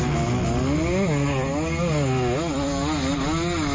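A 2023 KTM 250 SX's single-cylinder two-stroke engine at race pace, its revs rising and falling several times, with a quick run of dips and climbs in the second half.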